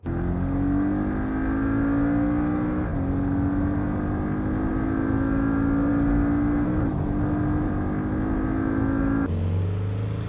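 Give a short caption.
Porsche 718 Cayman GTS's turbocharged flat-four engine: first the car pulling away and fading.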